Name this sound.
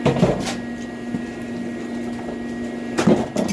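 welder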